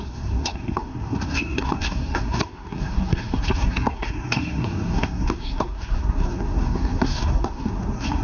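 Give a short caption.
Tennis rally on a hard court: a tennis ball struck by rackets and bouncing on the court, heard as a series of sharp pops at irregular intervals over a steady low rumble.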